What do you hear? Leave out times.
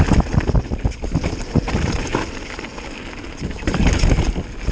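Mountain bike riding fast down a rough dirt and rock trail: tyres rolling and crunching over the ground, the bike rattling and knocking over bumps, with wind rushing over the microphone.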